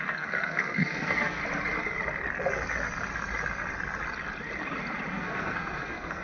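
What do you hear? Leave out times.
Underwater sound of surface-supplied divers breathing: a steady rushing of air and bubbles.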